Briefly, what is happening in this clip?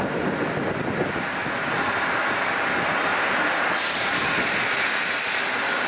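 Container freight wagons rolling past close by, their steel wheels running on the rails with a steady rumble and occasional clacks.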